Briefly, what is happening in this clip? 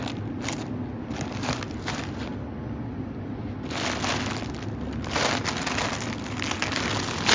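Crumpled white paper stuffing being pulled out of a new handbag and handled, crinkling.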